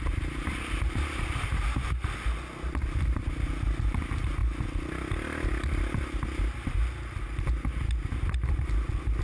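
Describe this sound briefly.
350X ATV engine running under throttle, heard from the handlebars with heavy low rumble and the rattle of the machine over rough ground.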